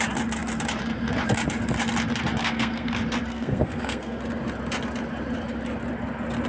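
Cabin noise of a bus driving at speed: engine and road noise with constant rattling of the body and windows, and a steady drone that comes in just after the start.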